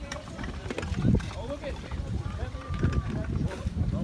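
Indistinct voices of onlookers talking and calling, with some low rumbling under them.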